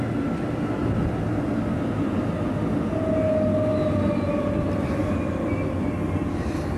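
Sydney Trains double-deck electric train standing at the platform close by: a steady low rumbling hum from the train, with a brief faint whine about halfway through.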